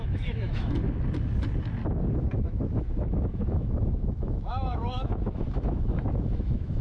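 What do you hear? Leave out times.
Wind buffeting the microphone aboard a sailing yacht under way.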